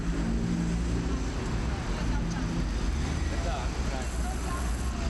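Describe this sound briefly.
Steady city street traffic noise with low rumble as a large group of cyclists rides past alongside cars, with indistinct voices of riders and bystanders.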